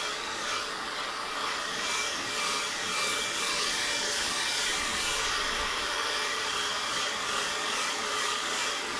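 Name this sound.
hair dryer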